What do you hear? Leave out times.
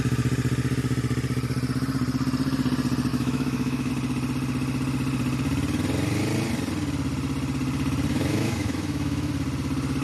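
Kawasaki Z650RS parallel-twin engine, fitted with an IXIL RC aftermarket exhaust, idling steadily just after being started.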